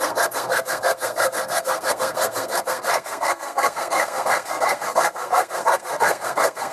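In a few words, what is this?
hand saw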